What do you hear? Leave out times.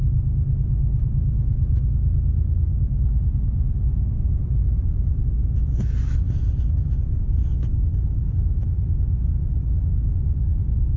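Steady low engine and road rumble inside the cab of a Volvo FH 460 truck cruising at a constant speed, its 13-litre six-cylinder diesel pulling evenly.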